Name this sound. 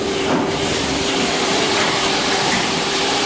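industrial vacuum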